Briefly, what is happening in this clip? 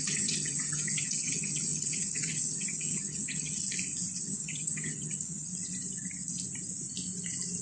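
Neyyappam batter frying in hot oil.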